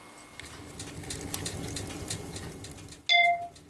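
Rustling handling noise with scattered small clicks, then, a little over three seconds in, a single sharp clink of glass or metal that rings briefly and dies away.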